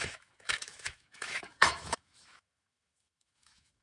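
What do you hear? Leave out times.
Plastic cling film being torn and pulled off a foam tray.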